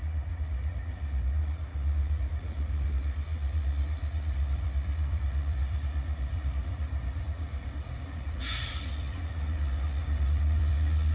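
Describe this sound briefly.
Grade-crossing warning bells ringing rapidly over the low diesel rumble of an approaching train's SD70 locomotives.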